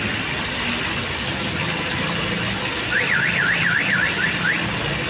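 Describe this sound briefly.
Steady rush of flowing ditch water with a low hum underneath.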